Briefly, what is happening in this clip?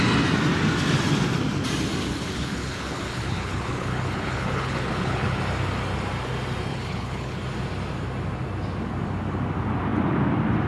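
Jet aircraft noise.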